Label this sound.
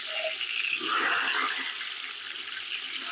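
frying oil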